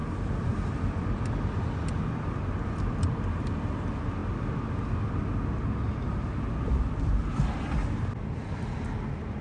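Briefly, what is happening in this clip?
Steady low road and engine rumble of a car driving at low speed, heard from inside the cabin.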